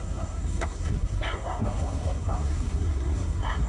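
A Toyota car being driven, heard from inside the cabin: a steady low rumble of engine and road, with one sharp click just under a second in.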